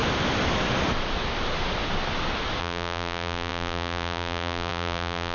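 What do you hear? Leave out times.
Whitewater rapids of the Cheakamus River rushing over rocks, a steady loud roar of water.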